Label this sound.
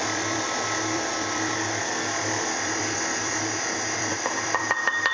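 stand mixer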